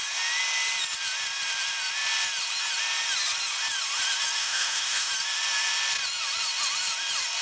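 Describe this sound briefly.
Handheld high-speed rotary tool running continuously with a high-pitched whine, its pitch dipping and wavering as the bit cuts into the droid's wooden frame.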